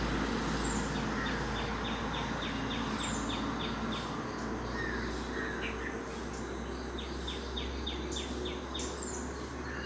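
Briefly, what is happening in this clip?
Wild birds calling in forest-edge ambience.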